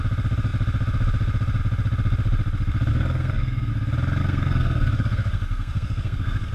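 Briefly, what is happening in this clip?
Kawasaki EN500's parallel-twin engine running at low road speed, its note rising and falling a few times with the throttle.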